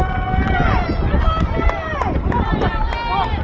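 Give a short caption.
Spectators shouting and cheering on runners, several voices overlapping in long drawn-out yells, with wind rumbling on the microphone.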